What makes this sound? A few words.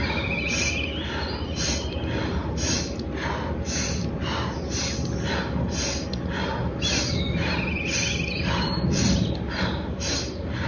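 breathing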